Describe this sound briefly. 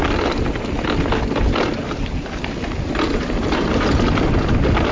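Mountain bike ridden over dirt singletrack: tyre noise and wind buffeting the camera microphone, with frequent rattles and knocks from the bike over roots and bumps.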